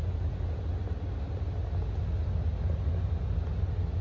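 Heavy rain pouring on a vehicle's roof and windows, heard from inside the cabin over a steady low rumble.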